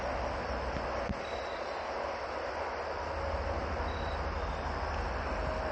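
Many honey bees buzzing as they fly around and land on an open tub feeder of 1:1 sugar syrup, over a steady low rumble. A single sharp click about a second in.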